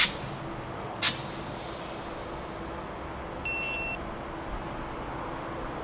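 Three short, sharp hisses of compressed air about a second apart from the standing electric trains, then one short beep about three and a half seconds in, over a steady low hum.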